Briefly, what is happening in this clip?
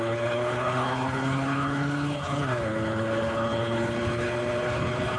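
Yamaha RX100's two-stroke single-cylinder engine running under way.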